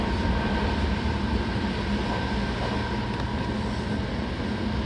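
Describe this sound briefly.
Seibu 6000 series electric train with Hitachi GTO-thyristor VVVF inverter drive running along the line: steady rumble of wheels on rail with motor and inverter tones that shift slowly in pitch.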